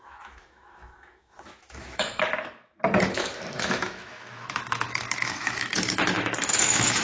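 A homemade Rube Goldberg machine running: a short clatter about two seconds in, then from about three seconds a dense run of clicks and rattles as wooden blocks topple and small balls roll and knock through plastic and wooden tracks.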